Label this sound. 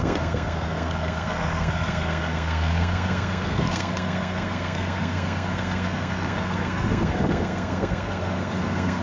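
tractor engine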